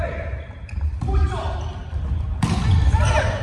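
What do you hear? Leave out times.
Volleyball rally in a large gym hall.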